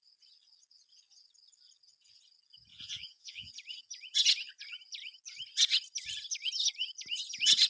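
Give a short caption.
Birds chirping in three bouts of fast, repeated high notes, over a steady high-pitched trill.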